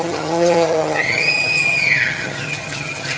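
A long-tailed macaque gives one quiet, high-pitched call, lasting about a second and rising then falling in pitch, around the middle.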